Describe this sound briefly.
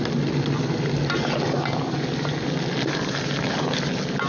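Bottle gourd and shrimp sizzling in a metal pot while a wooden spatula stirs them, with many sharp clicks and scrapes of the spatula against the pot.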